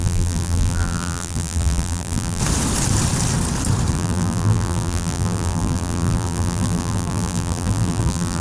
Quartier des Bruyères, Ottignies-Louvain-la-Neuve, Belgique - Spring wind
The wind in the arbours, in a very quiet park.
13 March, 14:00